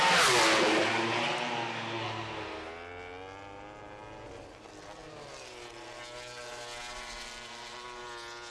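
A MotoGP race motorcycle passing the pit wall at speed, loudest about half a second in, its engine note dropping in pitch as it goes by. Then two MotoGP bikes running through corners, their engine notes falling and rising.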